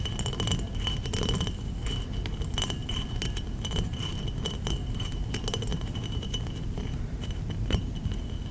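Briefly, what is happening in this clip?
Tapping on glass bottles: a steady run of irregular light taps and clinks on glass.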